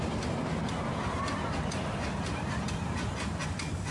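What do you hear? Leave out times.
Grand Sierra miniature steam train rolling along the track: a steady rumble and hiss from the small steam locomotive.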